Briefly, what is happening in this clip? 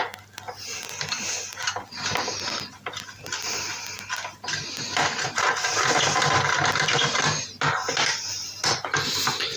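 Plastic and metal parts clicking, rattling and scraping as they are unscrewed and pulled free inside a desktop computer's steel case.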